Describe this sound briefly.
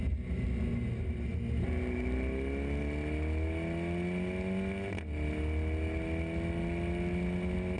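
KTM X-Bow's turbocharged four-cylinder engine heard right at its custom black stainless-steel exhaust while driving. The exhaust note climbs again and again as the car accelerates and falls back between pulls, loud throughout.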